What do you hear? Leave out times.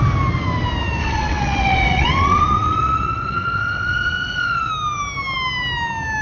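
Emergency vehicle siren.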